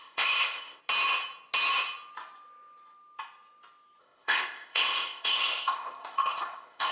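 Hand hammer striking a round hole punch driven through hot 1/8-inch mild steel on a JHM anvil, over the hardy hole, punching the hole through from the back side. Each blow rings metallically: four steady blows, a pause of a couple of seconds, then a quicker run of about seven blows.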